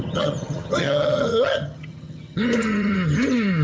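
A man's voice making drawn-out, exaggerated non-word vocal sounds: a higher held cry about a second in, a short pause, then two falling groans near the end.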